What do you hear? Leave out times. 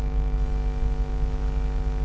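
Steady electrical mains hum with a buzz, with nothing else over it.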